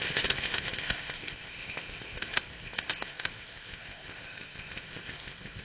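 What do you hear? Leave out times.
Racing ride-on lawnmower engine idling with a steady low chug, heard from on board the mower.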